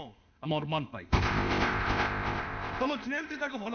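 A man's line of dialogue, then about a second and a half in a sudden loud bang that fades away over about two seconds, with speech starting again under its tail.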